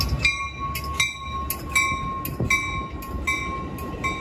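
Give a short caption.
Metra push-pull commuter train of stainless-steel bilevel cars passing close by.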